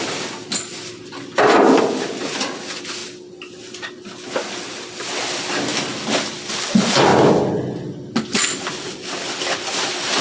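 Reacher-grabber tool rummaging through plastic trash bags in a metal dumpster: plastic crinkling and rustling mixed with clacks and knocks, with two louder spells of rustling about one and seven seconds in.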